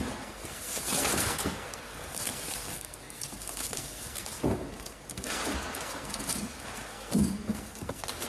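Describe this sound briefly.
Shrink-wrapped multipacks of plastic Coca-Cola bottles being handled and set down on a wooden pallet.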